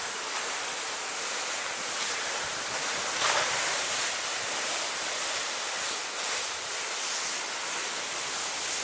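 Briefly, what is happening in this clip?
Voile Hyper V6 BC fish-scale skis hissing steadily through soft powder snow on a downhill run, with a few short louder swooshes as the skis turn.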